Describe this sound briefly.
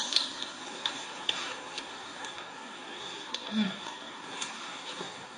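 A person eating a forkful of food: chewing, with scattered wet mouth clicks and smacks.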